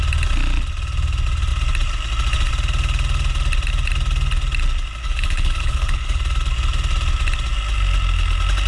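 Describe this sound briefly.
Rotax Junior Max two-stroke kart engine running.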